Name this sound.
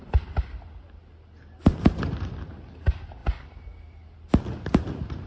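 fireworks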